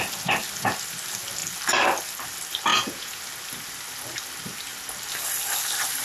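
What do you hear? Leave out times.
Sliced onion frying in hot oil in a pan.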